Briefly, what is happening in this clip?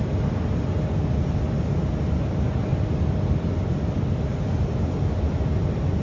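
Steady low rumbling background noise with a faint steady hum over it, unchanging throughout.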